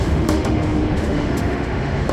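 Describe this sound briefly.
Tennis rally on a hard court.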